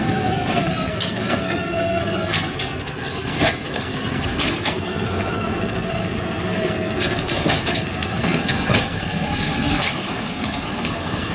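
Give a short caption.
Diesel automated side-loader garbage truck running as it creeps up an alley, with several sharp hisses of its air brakes and knocks.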